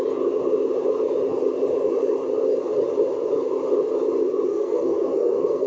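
Small crucible furnace running at full heat, with its forced-air draught making a steady rushing noise.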